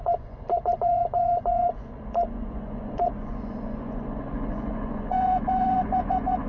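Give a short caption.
Morse code (CW) from a Penntek TR45L HF transceiver: a steady beep of about 700 Hz keyed on and off in dots and dashes.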